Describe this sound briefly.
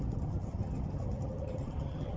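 MAN Lion's City Ü A20 bus heard from inside the passenger cabin while driving: a steady low rumble of engine and road.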